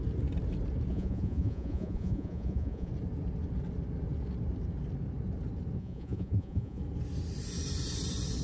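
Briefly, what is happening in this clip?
Car driving along a road, heard from inside the cabin: a steady low rumble of engine and tyre noise.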